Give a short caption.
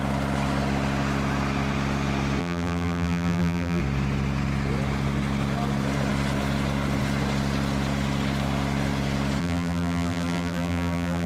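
An engine idling steadily, a constant low hum that holds the same pitch throughout.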